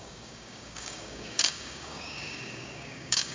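Two sharp camera shutter clicks, about one and a half seconds in and again near the end, over a quiet room hum.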